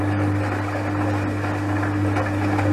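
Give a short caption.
Gorenje WA72145 front-loading washing machine turning its drum during a wash cycle.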